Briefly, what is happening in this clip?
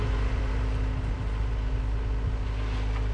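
Skid steer loader engine running steadily as the machine climbs onto and moves along a flatbed equipment trailer.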